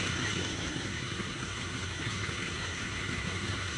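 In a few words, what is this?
motorcycle engine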